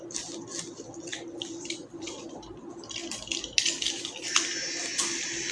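Light clicks and snips of floral shears on rose stems, then a rustle of leaves for about two seconds near the end as a rose is pushed into a foliage arrangement, over a faint steady hum.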